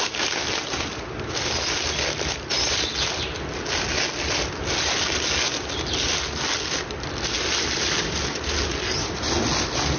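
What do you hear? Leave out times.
Plastic wrapping crinkling and rustling as it is pulled off a plant's root ball and the plant is handled, with dense crackles throughout.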